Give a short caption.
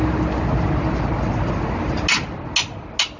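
Steady vehicle noise with a low hum.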